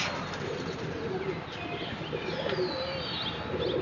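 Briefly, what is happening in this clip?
Domestic pigeons cooing, with low wavering coos repeating, and faint high chirps of small birds.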